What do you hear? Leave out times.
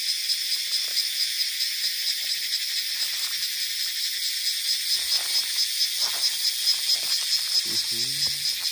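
Insects in a steady, high-pitched buzzing chorus with a fast, even pulse.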